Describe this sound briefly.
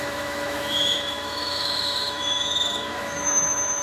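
Manual metal lathe running with a steady gear whine while turning the outside diameter of a steel workpiece.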